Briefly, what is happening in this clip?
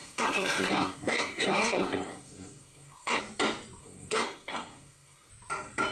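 Metal spatula stirring and scraping in a wok, giving quick runs of clinks and scrapes against the pan with a few short pauses.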